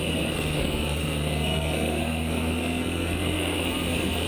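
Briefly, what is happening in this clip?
BMW R1200GS boxer-twin engine under way, its pitch rising as the throttle opens and falling as it closes, over and over through the bends, over a steady hiss.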